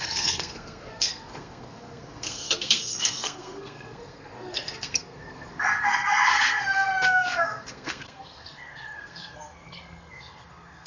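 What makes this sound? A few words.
rooster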